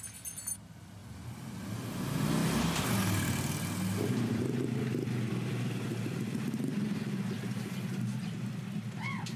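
Motor vehicle engine running close by with a rapidly pulsing low rumble, growing louder about two seconds in and then holding steady.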